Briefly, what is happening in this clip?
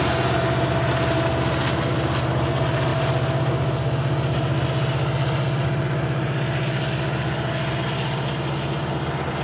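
Montana Rail Link SD70ACe diesel-electric locomotives running under power with a freight train, a steady low engine drone over rumble.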